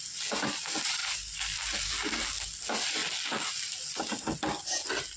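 Oil sizzling under a just-flipped moong dal dosa (pesarattu) in a nonstick pan, fading gradually, while a steel spatula taps and scrapes against the pan many times.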